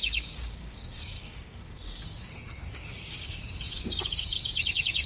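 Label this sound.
bird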